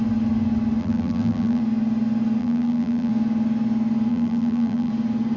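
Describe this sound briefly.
Steady low-pitched machine hum, one even tone that does not change.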